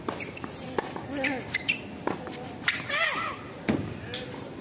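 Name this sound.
tennis ball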